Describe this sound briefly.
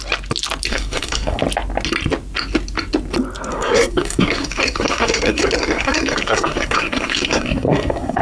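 Close-miked wet chewing of a mouthful of rosé jjimdak, Korean braised chicken with noodles in a creamy sauce, with dense clicking mouth noises and a few brief pauses.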